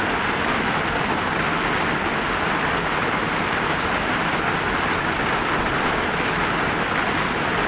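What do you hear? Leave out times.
Light rain falling steadily, an even hiss with the odd drop ticking.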